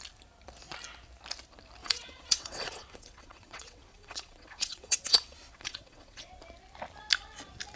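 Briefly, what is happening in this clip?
Close-miked eating sounds: moist chewing and mouth smacks as hand-mixed rice and fish curry is eaten, with scattered sharp clicks and a few short scraping sounds from fingers working the food in a steel plate.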